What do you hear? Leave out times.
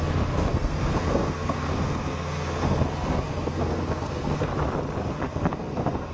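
John Deere 4020's six-cylinder diesel engine idling steadily.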